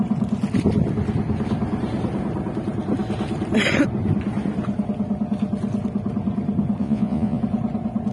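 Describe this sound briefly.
Engine of an outrigger fishing boat (bangka) running steadily with a rapid, regular pulsing beat.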